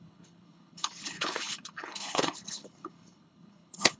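Craft paper rustling and crinkling as it is handled, in two stretches about a second and two seconds in, with a short tap near the end.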